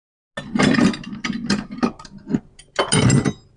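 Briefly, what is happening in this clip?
Pyrex glass measuring jug and copper measuring cups clinking and knocking as they are handled and set into a kitchen drawer.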